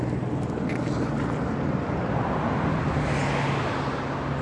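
Steady engine hum and road noise of a moving road vehicle. The engine note shifts slightly higher about two and a half seconds in.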